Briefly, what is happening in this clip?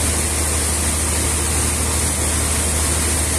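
A large band sawmill runs steadily as its blade saws through a massive trembesi (rain tree) log, giving an even low hum with a high hiss over it.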